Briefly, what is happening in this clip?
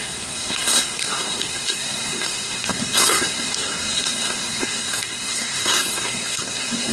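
A person chewing and gnawing sauce-braised duck meat off the bone, in irregular bites and mouth smacks.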